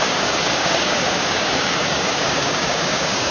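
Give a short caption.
Small waterfall and mountain stream rushing over boulders: a steady, unbroken rush of water.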